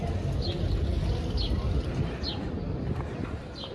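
A bird chirping: short, high, falling chirps about once a second, over a steady low background rumble.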